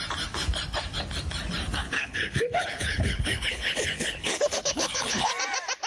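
Rapid, evenly pulsing laughter, about six beats a second, with a few short rising and falling pitch swoops in the middle. Low street rumble underneath drops away near the end.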